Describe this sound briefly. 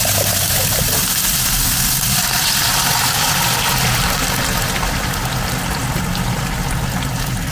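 Sliced green asparagus going into hot olive oil and garlic in a nonstick frying pan.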